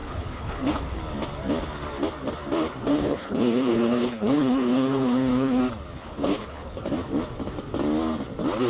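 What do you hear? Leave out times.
Honda CR500 single-cylinder two-stroke motocross engine raced hard, heard close up from an onboard camera.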